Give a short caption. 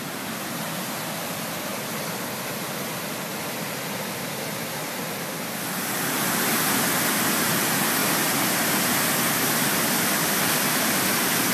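Athabasca Falls, a large waterfall on the Athabasca River, with a steady rush of falling white water.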